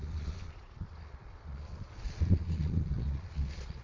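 Wind buffeting a phone's microphone: an uneven low rumble that gusts stronger in the second half, with faint brief rustles above it.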